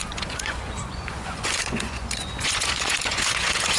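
Small paper bag crinkling and rustling as it is handled and opened, in several short bursts, the busiest stretch in the second half.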